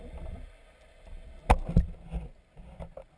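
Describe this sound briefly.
Steady electrical hum from an underwater camera rig.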